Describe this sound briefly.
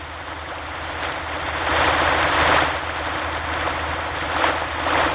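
Ocean surf: waves breaking and washing up a beach.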